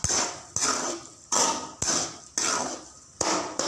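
Spatula scraping and stirring a dry, crumbly goat blood and onion fry around a metal kadai, in repeated strokes, about one and a half a second, each a sharp scrape that fades away.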